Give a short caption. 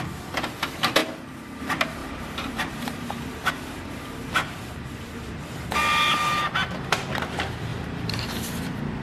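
Canon Pixma G2160 inkjet printer printing a nozzle check page.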